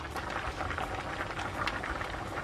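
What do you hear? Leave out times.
Spicy braised chicken stew bubbling and popping at a hard boil in a frying pan.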